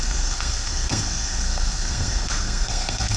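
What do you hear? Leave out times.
A handful of light, irregularly spaced plastic clicks and taps from handling a plug-in power meter and pushing a power plug into it.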